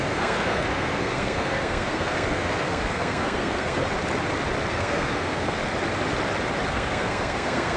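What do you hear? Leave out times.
Fast-moving river current rushing steadily past the bank.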